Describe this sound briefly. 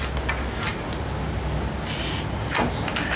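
Scattered light clicks and knocks of handling.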